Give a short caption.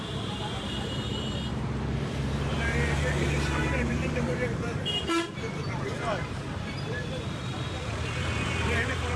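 Busy road traffic: vehicle engines running with several short horn toots, among the chatter of people walking by.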